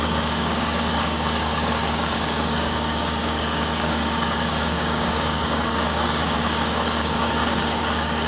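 Guniting: the pressure pump's engine runs steadily at constant speed under an even hiss of concrete spraying from the hose nozzle.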